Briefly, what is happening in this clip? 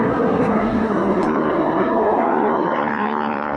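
Two North American T-6 Harvard trainers flying overhead, their Pratt & Whitney Wasp radial engines and propellers making a steady drone whose pitch slowly drifts as they pass.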